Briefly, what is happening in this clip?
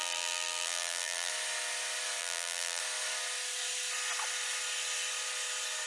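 Metal lathe milling a metal block with a cutter held in the spinning chuck, the work clamped on a vertical slide.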